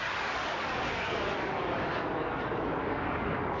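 Rocket motor burning in flight: a steady, loud rushing noise with a sweeping, phasing quality that slides down in pitch as the rocket climbs away. It cuts off abruptly at the end.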